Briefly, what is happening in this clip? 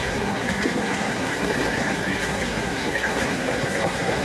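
Steady running and trickling water from a large aquarium's circulation and overflow.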